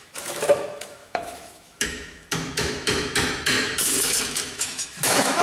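Steel rod and homemade roller bender clanking as the bender is worked: a series of sharp metallic knocks, many followed by a short ringing tone, with a scraping squeal near the end.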